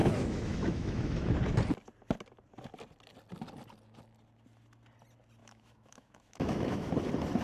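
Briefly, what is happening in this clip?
Loud, rough scraping of a snowboard sliding over snow.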